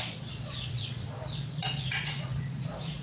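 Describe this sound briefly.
Metal spoon and ladle scraping and clinking against a stone mortar as curry paste is scooped out.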